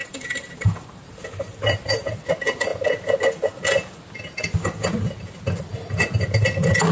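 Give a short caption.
Plastic CCTV camera housing being taken apart by hand: irregular clicks, taps and scrapes of a screwdriver, plastic parts and cable connectors handled on a workbench.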